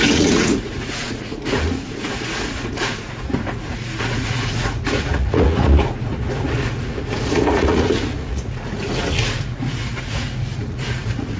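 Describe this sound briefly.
Soapy scrub sponges with scouring pads squeezed by hand in a basin of suds: wet squishing and sloshing in repeated bursts at an uneven pace, with a couple of sharp clicks.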